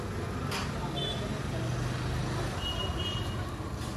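Busy street ambience: steady traffic noise with a low engine hum, one sharp knock under a second in, and a few brief high-pitched beeps.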